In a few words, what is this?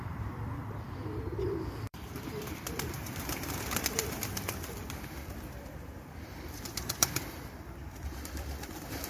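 pigeon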